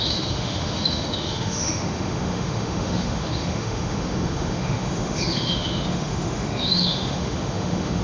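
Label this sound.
bird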